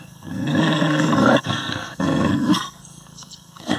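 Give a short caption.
Dog growling at its own reflection: long, low growls that rise and fall in pitch with brief breaks.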